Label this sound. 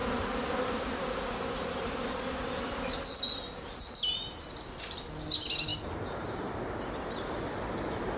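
bees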